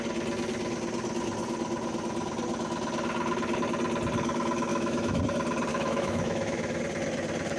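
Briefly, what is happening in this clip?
ED9M electric multiple unit moving past close by.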